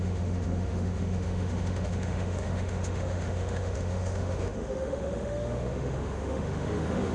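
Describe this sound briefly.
Single-engine floatplane's piston engine and propeller, heard from inside the cabin. It runs steadily at low power.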